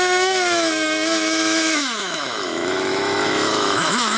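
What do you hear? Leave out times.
Husqvarna two-stroke chainsaw running at high revs while cutting through a log, its pitch held steady under load.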